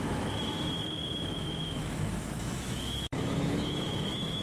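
Street traffic on a wet road: a steady hiss of motorcycles and cars passing, with a thin high whine that comes and goes several times. The sound drops out for an instant a little over three seconds in.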